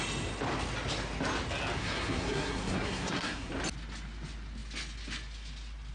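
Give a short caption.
Railway freight wagon moving along the track with heavy metal clanking and scraping, full of sharp knocks.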